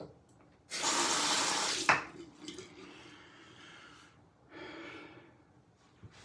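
A brief run of tap water lasting about a second, typical of rinsing a safety razor at the sink, followed right after by a short click. Later comes a soft breathy exhale.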